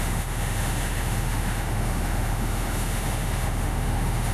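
Steady low drone of a fire engine's diesel running to drive its pump, under a constant rushing noise from the hose streams and the burning house.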